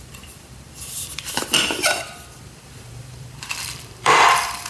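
Plastic container being handled over a glass dish: a few clicks and rattles as it is opened, then one loud sharp knock against the glass, with a short ringing tail, as it is tipped out and foam beads spill into the dish.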